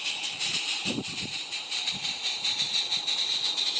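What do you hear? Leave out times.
G-scale live-steam tank locomotive running under steam, a rapid steady chuff of exhaust beats over a constant steam hiss.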